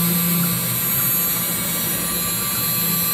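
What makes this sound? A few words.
CNC router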